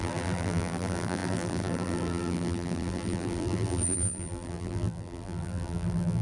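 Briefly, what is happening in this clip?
A boat's engine droning steadily, mixed with wind and rushing water noise.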